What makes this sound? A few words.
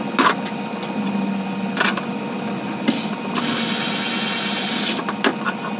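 electric screwdriver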